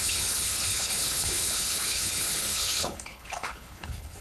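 Bathroom sink faucet running steadily as he rinses after shaving; the water cuts off about two and a half seconds in, followed by a few faint knocks.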